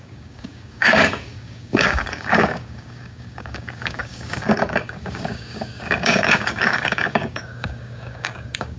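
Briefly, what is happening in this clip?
Plastic chess pieces knocking and clattering irregularly as they are picked up and set down on a chessboard, with bursts of handling noise between the clicks.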